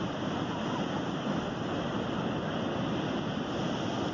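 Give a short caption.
Ocean surf breaking and washing up the shore: a steady, unbroken rush.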